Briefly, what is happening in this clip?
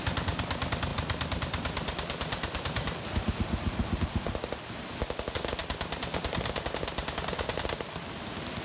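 Machine guns firing fully automatic in a continuous barrage, bursts overlapping one another without a break.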